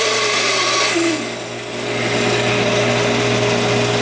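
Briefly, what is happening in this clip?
Bandsaw running and cutting through a strip of walnut stock to slice the drilled bungs (wooden plugs) free. The cutting comes in long passes, dropping briefly between them.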